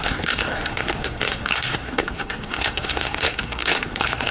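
Crinkling and light clicks of craft packaging and cardstock as a pack of small card frames is turned over in the hands, in short irregular bursts.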